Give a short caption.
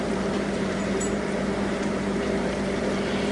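Steady, unchanging mechanical hum with a low pitched drone, with a few faint clicks of plastic forks and eating sounds over it.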